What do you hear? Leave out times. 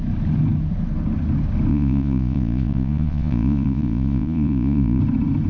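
Sport-fishing boat's engines running steadily, a loud low drone.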